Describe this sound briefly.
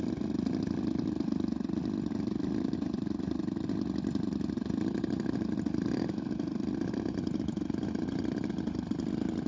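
Engine of a radio-controlled P-51 Mustang model airplane running steadily at idle.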